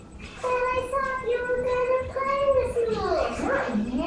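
A young, high-pitched voice holds one long, drawn-out vocal note for close to three seconds, then lets its pitch fall near the end, like a sung or hummed sound rather than words.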